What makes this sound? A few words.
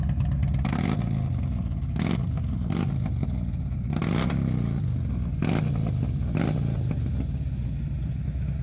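motorcycle exhaust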